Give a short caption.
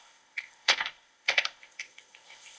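Bone folder rubbing and burnishing along white cardstock in short scraping strokes, with several sharp clicks and taps of small tools set down on a glass craft mat.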